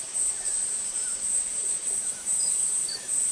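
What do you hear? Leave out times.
Rainforest insects chirring in a steady, high-pitched pulsing drone, with a few faint short bird chirps.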